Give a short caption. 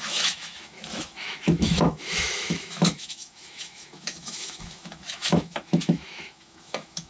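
Gloved hands working an 8.5-inch scooter tyre on its wheel on a workbench: scattered knocks and clicks with short stretches of rubbing.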